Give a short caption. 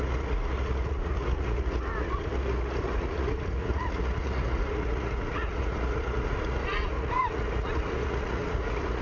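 A motor vehicle running steadily under heavy road and wind noise.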